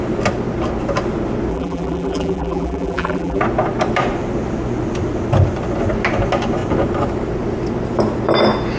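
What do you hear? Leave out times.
Scattered small metal clicks and taps of a screwdriver and loose parts as a 1967 International pickup's AM radio is taken apart.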